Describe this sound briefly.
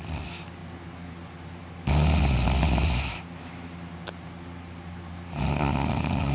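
A man snoring loudly in deep sleep, lying on his back with his mouth open.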